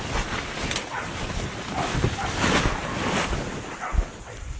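Leaves and stems rustling and brushing as someone pushes through dense undergrowth, with animal calls in the brush.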